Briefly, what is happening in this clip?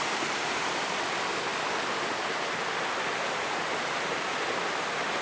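Waterfall: water rushing steadily over rock in a constant hiss.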